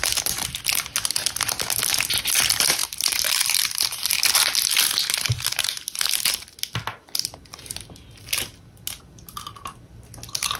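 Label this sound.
food wrapper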